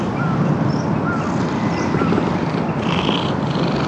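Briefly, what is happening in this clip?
Black cat purring steadily as it is stroked.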